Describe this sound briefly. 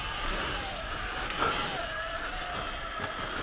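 Electric off-road motorbike being ridden hard: the motor's whine rises and falls with the throttle over a steady low rumble.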